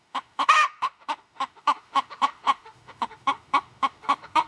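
Hen clucking in a fast, insistent alarm run, about four to five sharp clucks a second, with one louder drawn-out squawk near the start. The chicken is agitated by a kitten close by, and the clucking is really noisy.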